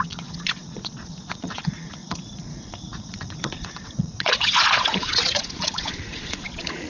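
A hand swishing and rubbing a small stone point in shallow river water to wash the mud off. There are light splashes and sloshing with scattered small clicks, and a louder splash about halfway through.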